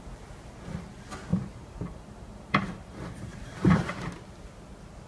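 A handful of separate knocks and clunks of a wrench and hands on a brass fuel fitting in a plastic marine fuel tank as the Teflon-taped fitting is tightened; the loudest is a dull knock a little over three and a half seconds in.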